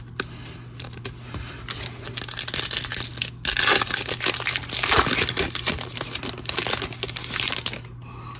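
Upper Deck hockey card pack's foil wrapper being torn open and crinkled as the cards are pulled out. It is a dense crackling from about one and a half seconds in, loudest in the middle, that stops about seven and a half seconds in.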